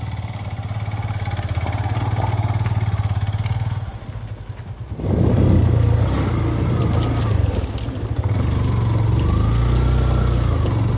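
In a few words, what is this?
motorcycle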